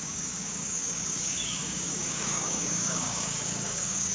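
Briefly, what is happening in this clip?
Steady outdoor background: a low engine hum from a vehicle under a continuous high-pitched drone.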